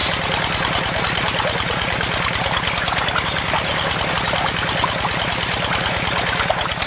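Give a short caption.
Miniature single-cylinder stationary diesel engine running with a rapid, even chugging beat as it drives a small water pump. Water pours and splashes from the pump's outlet pipe.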